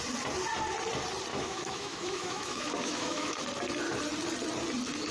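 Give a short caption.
Sliced onions sizzling in hot oil in a pressure-cooker pot, being fried until light golden, while a wooden spatula stirs them, scraping and knocking against the pot now and then.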